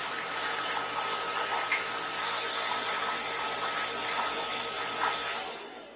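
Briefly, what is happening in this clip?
Bosch Cookit kitchen machine's universal blade chopping cherries at speed 13.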